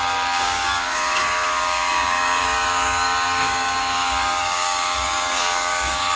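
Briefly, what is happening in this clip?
Electric hair clippers running with a steady buzz while cutting hair, with a few light taps scattered through.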